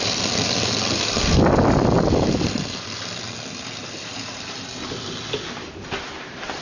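Tap water running onto dry ice in a sink, a steady hiss and fizz that stops sharply about a second in. Right after it comes a loud low rumble lasting about a second, then a quieter hiss.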